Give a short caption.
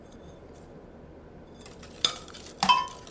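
Metal wire whisk beating a yellow batter mixture in a glass mixing bowl.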